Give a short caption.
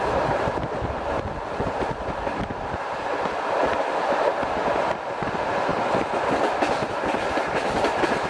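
Passenger train running at speed.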